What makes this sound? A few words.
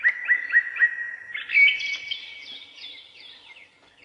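bird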